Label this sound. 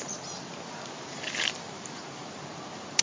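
ambience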